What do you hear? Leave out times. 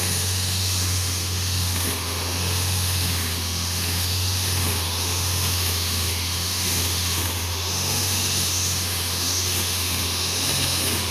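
Petrol string trimmer (brush cutter) engine running steadily at high speed as its line cuts grass.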